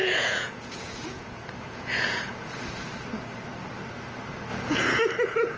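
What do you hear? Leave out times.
A woman laughing: a string of short giggles, two sharp breaths.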